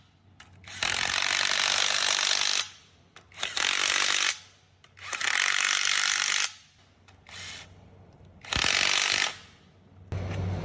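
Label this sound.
impact wrench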